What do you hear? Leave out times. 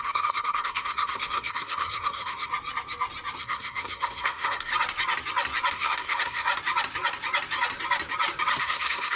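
Wire whisk beating a cocoa-milk mixture in a small metal saucepan.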